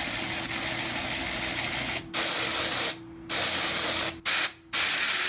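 3D-printed cycloidal gearbox driven by an internal brushless motor running with a noisy whir and a faint steady hum underneath. It breaks off briefly about four times.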